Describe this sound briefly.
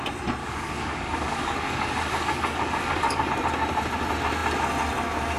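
Diesel engines of Shantui bulldozers and dump trucks running steadily under load.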